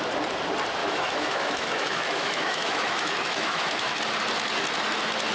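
G-scale model freight train of tank cars and flatcars rolling past close by, a steady rolling rumble of many wheels on the track with light clicking.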